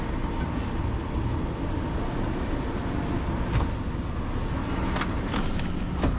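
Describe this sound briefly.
A DAF truck's diesel engine running steadily, heard from inside the cab as the truck moves slowly through a yard.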